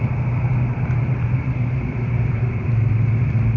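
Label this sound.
motor hum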